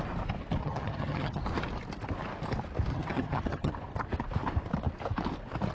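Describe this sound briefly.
Horses' hooves striking the trail in a dense, irregular clip-clop as several horses climb a steep trail.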